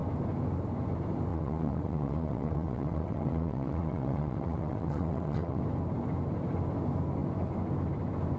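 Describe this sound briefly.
Steady low engine rumble with a faint hum, unchanging in level.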